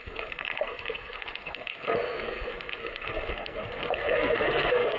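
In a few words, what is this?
underwater bubbles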